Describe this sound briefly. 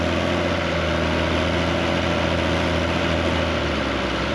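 Vintage tractor engine working hard while dragging a weight transfer sledge in a tractor pull.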